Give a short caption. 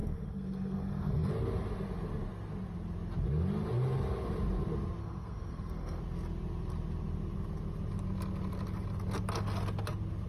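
Nissan Altima engine idling through a long aluminium duct pipe taped onto its tailpipe.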